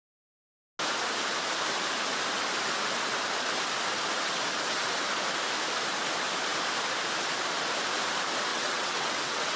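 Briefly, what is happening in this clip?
Waterfall pouring over rock into a stony pool, a steady rush of water.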